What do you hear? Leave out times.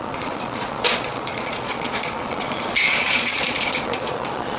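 A few short metallic clinks and clatters of hand tools and nuts being handled on a workbench.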